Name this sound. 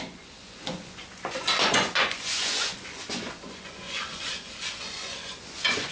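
reamer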